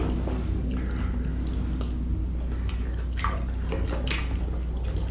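Close-up chewing: soft wet mouth smacks and squishes of a man chewing a mouthful of quinoa with sautéed sausage, onions and bell peppers.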